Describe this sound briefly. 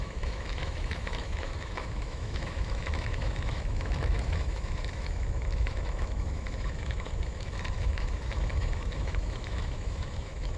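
Bicycle tyres rolling steadily over a gravel trail, a continuous crunching crackle of small stones under the wheels over a low rumble.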